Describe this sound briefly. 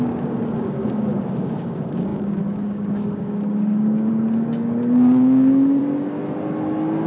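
Porsche Cayman S flat-six engine under hard throttle, heard from inside the cabin. The revs climb and fall several times with gear changes and braking, over steady tyre and road noise.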